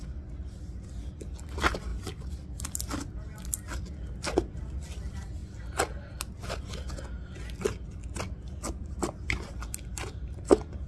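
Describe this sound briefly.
Sticky, under-activated slime being stretched and kneaded by hand, giving off irregular sharp clicks and snaps as it pulls apart and presses together.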